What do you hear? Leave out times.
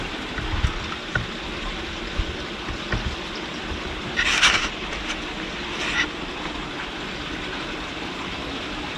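A kitten scrambling on cage play equipment over a steady background hiss.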